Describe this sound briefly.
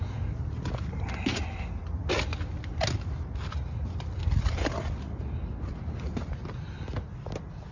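Footsteps on gravel and scattered clicks and knocks as a car door is opened, over a low steady rumble.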